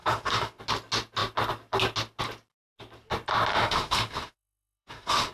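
Stirring stick scraping and tapping against a plastic bowl while white glue and water are mixed to one consistency: short strokes about three a second, with two brief pauses.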